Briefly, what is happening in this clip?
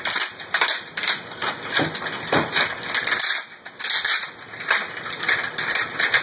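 Plastic joints and parts of a Beast Wars Megatron action figure clicking and clacking as it is rapidly twisted and folded by hand during a transformation, an irregular run of quick clicks with two brief lulls.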